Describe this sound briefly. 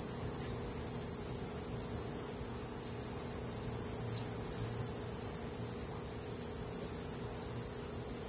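Steady, high-pitched buzzing drone of cicadas singing, unbroken throughout, over a faint low hum.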